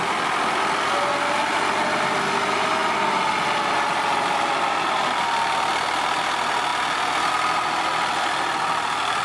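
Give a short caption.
CHAMP YTO454 tractor's diesel engine working hard as the bogged tractor tries to climb out of deep mud, its rear wheels spinning.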